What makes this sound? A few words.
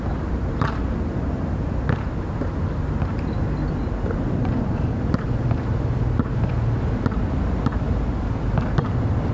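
basketball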